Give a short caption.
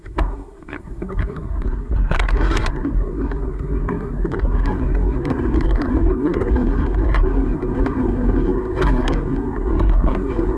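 Wind and road rumble on a bicycle-mounted camera as the bike sets off and gathers speed.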